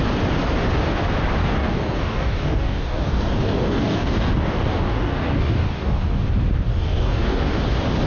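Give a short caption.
Ocean surf washing up over a rock ledge, the whitewater swelling and easing several times, with strong wind buffeting the microphone.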